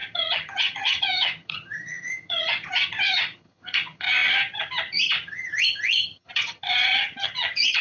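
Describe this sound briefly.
Rose-ringed (Indian ringneck) parakeets calling and chattering in rapid, repeated screeches, with a few rising notes among them.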